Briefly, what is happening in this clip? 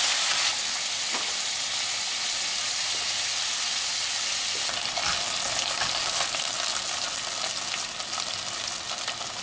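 Ginger slices sizzling in sesame oil in a pot.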